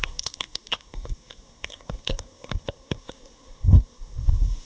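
Close-miked ASMR trigger sounds: a quick run of sharp, crisp clicks and snaps. From about four seconds in they give way to low, soft thumps, roughly two every second, over a faint steady hum.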